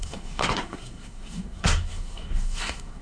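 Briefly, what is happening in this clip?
Trading cards being handled and sorted by hand.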